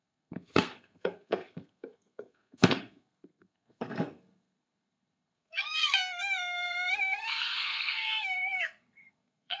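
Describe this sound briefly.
Domestic cat meowing insistently, demanding to get into a closed plastic container.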